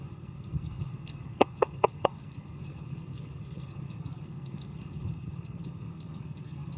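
A chicken clucking four times in quick succession, over a rapid high-pitched ticking and a steady low rumble.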